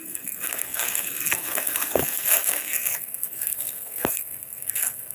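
Dry grass and leaf litter rustling and crackling as it is pushed through, with one sharp click about three and a half seconds in.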